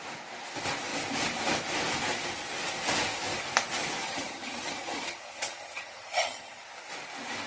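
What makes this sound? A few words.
frying food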